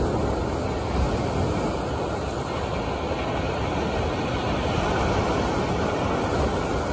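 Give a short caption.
Waves of an artificial surf pool breaking and rushing: a steady wash of water noise with a low rumble underneath, swelling and easing slowly.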